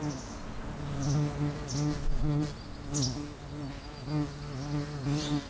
Buzzing Insect
An insect I'm pretty sure was a bee was curious about a newspaper so I dropped my Zoom H1n nearby and it took an interest. A fairly loud bird was chirping nearby.